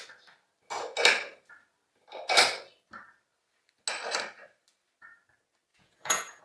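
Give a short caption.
Steel bench vice being wound tight on a steel bracket that holds a ball bearing, pressing the bearing into place.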